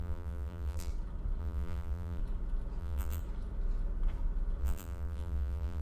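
A few faint, scattered clicks of a computer keyboard and mouse being operated.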